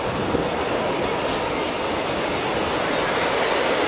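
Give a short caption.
Electric-hauled freight train passing close by: the steady rolling noise of steel wagon wheels on the rails, tank wagons among them, swelling and easing slowly, with a few sharp clicks.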